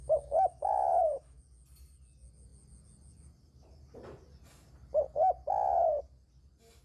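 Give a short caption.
Female spotted dove cooing.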